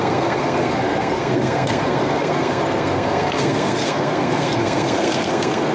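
Steady road and tyre noise inside a small car's cabin, a VW Up driving along a worn, patched highway, with a few brief knocks about one and a half and three and a half seconds in.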